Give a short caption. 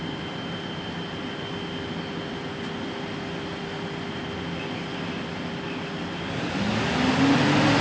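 Hitachi EX8000-6 mining excavator's diesel engines running steadily.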